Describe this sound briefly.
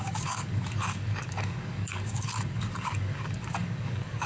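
Powdery ice crunching and crackling in dense, irregular little bursts as it is squeezed and packed between gloved hands, over a steady low hum.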